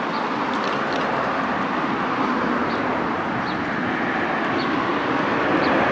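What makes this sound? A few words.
vehicle engine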